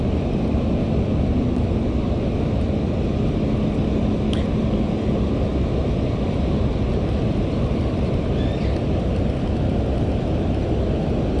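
Steady roar of water pouring through a dam's open spillway gates and churning in the tailwater below.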